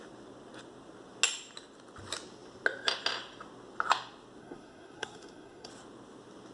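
Small plastic clicks and taps as a film canister's snap cap is pulled off and a 35 mm film cassette is taken out and handled. A sharp click about a second in is the loudest, followed by a quick run of lighter clicks and taps.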